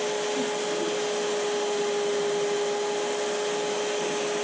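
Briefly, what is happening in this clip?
Cordless drill spinning an abrasive bit against a rusty, thin-walled steel coolant pipe, grinding off the rust: a steady motor whine with a scouring rasp.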